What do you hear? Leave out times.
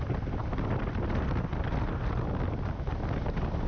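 Wind rushing over the microphone of a moving motorcycle, with a KTM 1190 Adventure's V-twin engine running underneath; the level is steady throughout.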